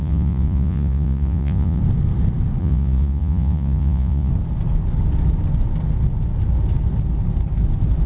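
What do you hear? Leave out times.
1947 Bombardier snowmobile's engine running under way, heard from inside its cabin.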